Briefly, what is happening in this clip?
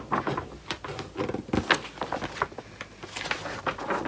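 Paper rustling and soft taps as the pages of a large picture book are handled and turned.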